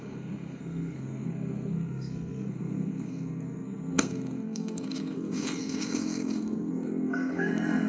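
Combination pliers snapping through steel nails: two sharp cracks about four and a half seconds apart. Chickens and a rooster call in the background, with a higher crowing call near the end.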